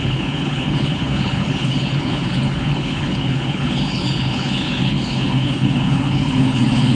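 Steady background noise, a low rumble with a faint hiss, with no distinct knocks or clicks from the stand and monitor being handled.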